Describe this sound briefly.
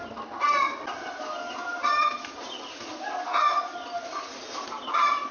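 Chickens clucking.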